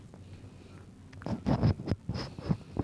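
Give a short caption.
Clip-on lapel microphone being handled and clipped onto a shirt.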